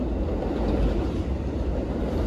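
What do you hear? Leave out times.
Amtrak train of Superliner bilevel cars and enclosed auto-carrier cars rolling past at speed close by: a steady, loud rumble of wheels on rail, with frequent clicking as the wheels cross rail joints.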